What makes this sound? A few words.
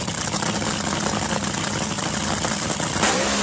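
dragster engine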